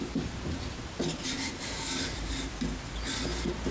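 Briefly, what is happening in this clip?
Wooden holder sliding along the mast of a small wooden tabletop easel, wood rubbing on wood in several scraping strokes with a few light knocks.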